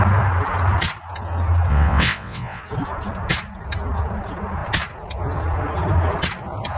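Ruger 10/22 semi-automatic .22LR rifle firing a five-shot group, one sharp crack about every second and a half.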